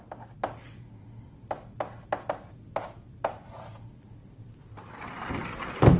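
Chalk writing on a blackboard: a series of sharp taps and short scrapes as symbols are written, about nine strokes in the first three and a half seconds. A louder rustle builds near the end.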